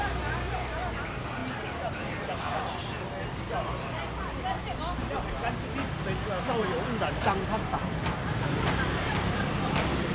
Walking in the traditional market
Rode NT4+Zoom H4n
New Taipei City, Taiwan, 15 March 2012